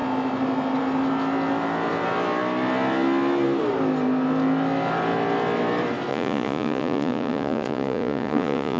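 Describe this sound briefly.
Audi R8 GT's V10 engine heard from inside the cabin, running hard under load with its pitch rising and falling through the gears.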